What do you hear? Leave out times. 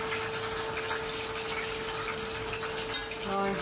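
A large fish frying in hot oil in a pan, sizzling steadily with fine crackles and spits: the fish went in still slightly wet. A steady hum runs underneath.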